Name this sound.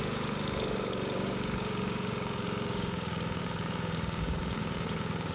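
leaf blower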